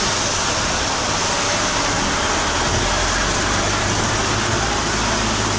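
Cabin noise inside a moving hybrid double-decker bus: steady road and drivetrain noise, with a low hum that grows stronger about halfway through.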